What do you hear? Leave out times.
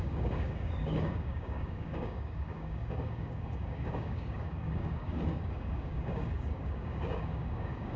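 JR East E721 series electric train running along the line, heard from inside the front car: a steady low rumble of wheels on rail, with scattered clicks and knocks from the track.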